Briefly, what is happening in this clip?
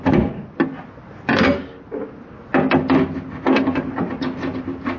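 A 19 mm steel ring spanner turning a bolt through a steel checker-plate floor: many irregular metal clicks, clinks and knocks with scraping in between.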